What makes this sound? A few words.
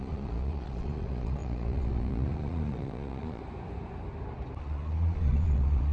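car engine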